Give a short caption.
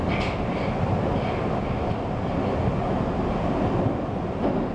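Moscow-2020 (81-775/776/777) metro train running between stations, heard inside the car: a steady loud rumble of wheels and running gear with a few brief knocks.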